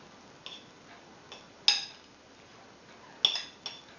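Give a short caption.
A knife clinking against a ceramic bowl as strawberry pieces are scraped out: a few separate sharp, ringing clinks.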